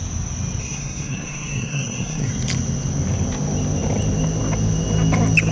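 A steady, high-pitched insect drone runs throughout over a low background hum. In the second half there are a few sharp clicks and some rustling, the loudest click just before the end.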